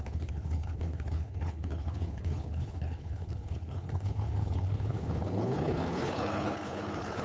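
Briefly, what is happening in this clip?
Drag racing car engines running at a lumpy idle.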